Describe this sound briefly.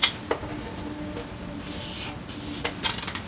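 Marker drawing lines along a ruler on a whiteboard: short scratchy strokes of the marker tip.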